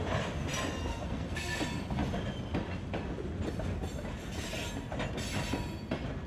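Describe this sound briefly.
Freight train of covered hopper cars rolling past close by: steel wheels rumble on the rails and clack over joints, with squeals from the wheels now and then.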